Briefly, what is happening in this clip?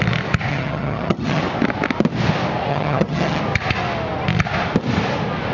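Aerial fireworks display.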